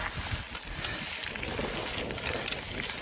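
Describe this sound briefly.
Wind buffeting the microphone over the rolling noise of a mountain bike ridden along a dirt track.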